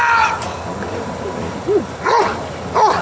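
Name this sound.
dog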